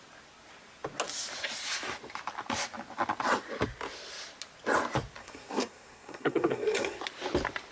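A hand working the Volkswagen Scirocco's padded centre armrest: a run of plastic clicks, knocks and rubbing as the lid is lifted open over its storage compartment. The sharpest knocks come near the end.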